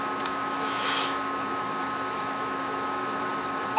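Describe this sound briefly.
Steady low hum of a rebooting PC.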